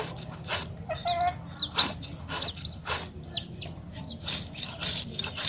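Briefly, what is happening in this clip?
Chickens clucking, over many quick scraping and knocking strokes as a snakehead fish is scaled and cut against a boti blade.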